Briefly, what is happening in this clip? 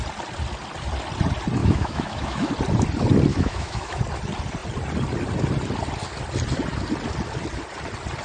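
Steady rush of running water.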